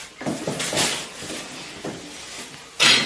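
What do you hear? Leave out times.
Irregular knocks and clunks of things being handled.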